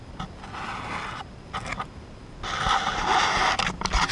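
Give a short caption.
Handling noise of a GoPro camera being moved about under a car: irregular bursts of scraping and rustling with a few sharp knocks.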